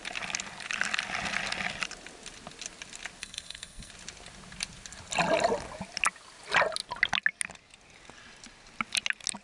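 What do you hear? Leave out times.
Liquid dripping and splashing.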